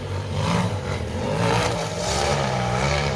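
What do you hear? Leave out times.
A UTV engine revving hard and unevenly, rising and falling again and again as the side-by-side climbs a rock slope, with occasional clatter and knocks. Spectators talk and shout over it.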